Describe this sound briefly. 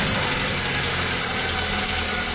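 VAZ-2109 engine running, heard from inside the engine bay while the car is driven. Its pitch rises and falls several times as it revs up and drops back, with a few short knocks.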